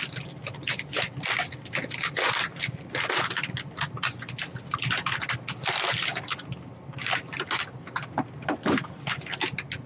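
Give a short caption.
Brown kraft paper bag rustling and crinkling in irregular bursts as it is handled and opened.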